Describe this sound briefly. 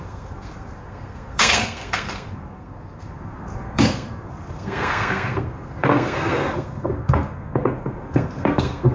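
Glass swing-top bottles being set down on a countertop and handled: a few separate sharp knocks.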